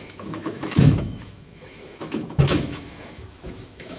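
Two sharp knocks with a few lighter clicks as meatball skewers are handled on a gas grill's grate and set onto a platter, the louder knock about a second in and another a little past the middle.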